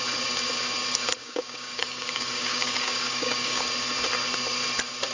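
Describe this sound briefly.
Light clicks and taps of small metal parts on a Märklin E63 model locomotive chassis as the coupling rods are worked off by hand. Underneath runs a steady hum and hiss with a faint high whine, which is louder than the clicks.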